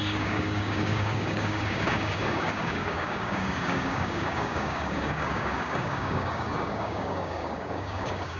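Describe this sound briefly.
Bajaj Pulsar 220F's single-cylinder engine running as the bike is ridden along a street, heard from the rider's seat over road and wind noise.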